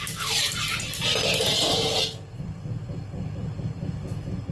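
Metal spatula scraping and swishing around the inside of an oiled wok, spreading the oil, for about two seconds, then it stops. A low steady hum carries on underneath.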